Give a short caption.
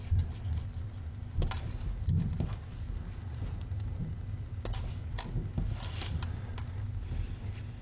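Scissors snipping the male pin ends off thin jumper wires, mixed with light clicks and taps of the wires and cut-off pins on a tabletop. The clicks come irregularly.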